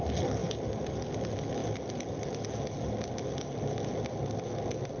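Stick-welding arc of an E309L-16 stainless electrode on DC electrode positive at a little over 110 amps, burning steadily with a crackle of many small sharp ticks as the rod is dragged along a carbon-steel-to-stainless lap joint.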